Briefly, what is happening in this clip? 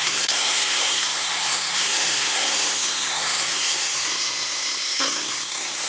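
Electric mitre saw running and cutting thin strips off a wooden block.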